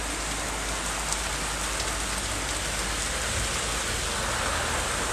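Heavy rain falling steadily on a street and pavement, an even hiss with scattered drop ticks. A short steady tone cuts in at the very end.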